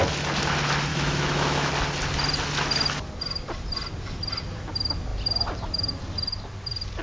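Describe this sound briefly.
An insect chirping.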